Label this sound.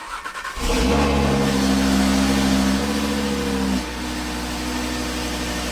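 car engine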